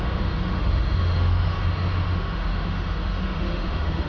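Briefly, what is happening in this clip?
Steady electric hum of a small handheld air tool's fan motor running continuously, heavy in the low mains-hum range. Faint higher tones come and go a few times.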